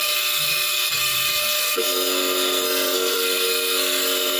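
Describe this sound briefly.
Milling machine running a fly cutter through aluminium: a steady motor hum and hiss.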